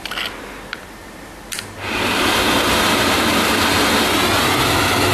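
A few light handling clicks, then a sharp click about one and a half seconds in, and the Beam central vacuum comes on: air rushing through the hose and wand rises over about half a second and holds steady.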